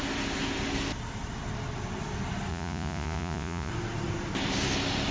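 Steady low cabin hum of a BMW X6 xDrive35i idling with its climate control running. The higher hiss drops away about half a second in and comes back near the end.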